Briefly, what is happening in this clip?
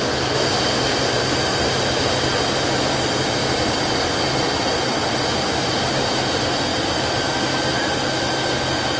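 Saab SK 37E Viggen's Volvo RM8 turbofan running at low taxi power.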